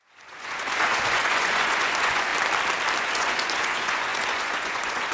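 Audience applauding, fading in over the first second and then holding steady.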